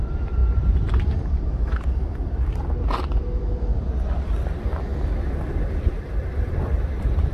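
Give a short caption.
Steady low outdoor rumble with a few sharp clicks and taps scattered through it.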